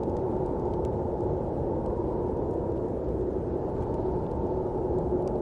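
Snowstorm wind blowing steadily, a muffled, deep rushing noise with a few faint ticks.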